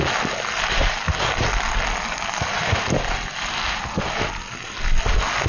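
Footsteps crunching in fresh snow, an irregular walking pace of crisp crunches, each with a soft low thump as the foot lands.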